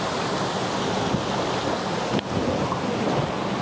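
Shallow stream water rushing steadily over rocks, with a short drop-out about two and a half seconds in.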